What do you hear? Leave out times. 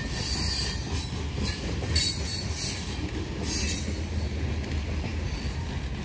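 Covered hopper cars of a freight train rolling past at close range: a steady low rumble of steel wheels on rail, with repeated short, high wheel-flange squeals.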